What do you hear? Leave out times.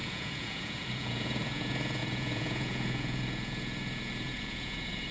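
Eurocopter EC120 Colibri helicopter heard from inside its cabin in flight: the steady running of its turboshaft engine, gearbox and rotor, a low thrum under several steady whining tones.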